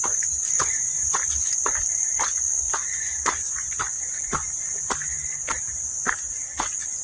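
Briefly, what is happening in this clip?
Steady high-pitched insect chorus from the surrounding woods.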